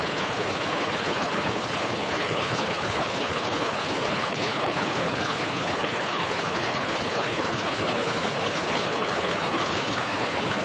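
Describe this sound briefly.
Steady, unbroken rushing of water, an even hiss that does not change.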